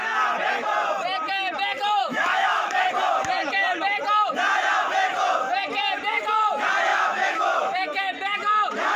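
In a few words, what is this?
crowd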